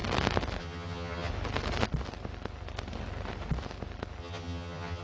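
Old-film crackle: a steady hiss over a low rumble, peppered with scattered clicks and pops, laid under a film-leader countdown.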